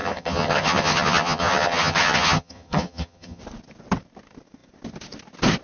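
A cloth rubbing back and forth over a flattened tin sheet for about two and a half seconds, then a sharp knock and a few lighter taps.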